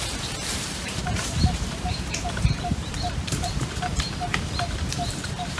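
A bird calling one short, even note over and over, about two and a half notes a second, starting about a second in. Beneath it, faint rustling and small snaps of leaves and twigs being handled.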